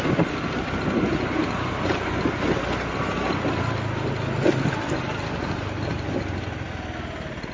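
Motor scooter's engine running steadily while being ridden, with a low hum and road noise.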